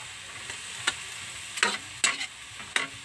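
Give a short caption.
Pork sizzling in a wok just after soy sauce and vinegar are poured in.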